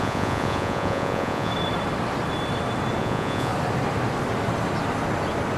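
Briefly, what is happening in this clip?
Steady hum of distant city road traffic, an even wash of noise with no distinct events.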